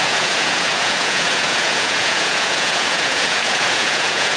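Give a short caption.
Pond fountain jets spraying and splashing back into the water: a steady, unbroken rush of falling water.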